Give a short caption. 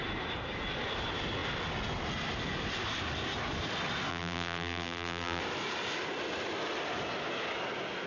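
Airbus A400M's four turboprop engines with eight-bladed propellers, running on a landing approach.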